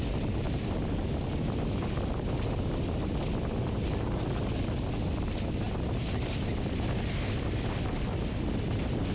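Strong wind buffeting the microphone over the steady rush and hiss of water and spray off a Tornado catamaran's hulls, sailing at about 20 knots.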